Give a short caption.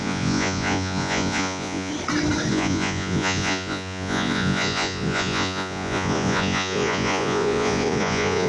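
Ex-JR 205 series electric commuter train passing close by, its wheels clacking over the rail joints in a long run of sharp clicks.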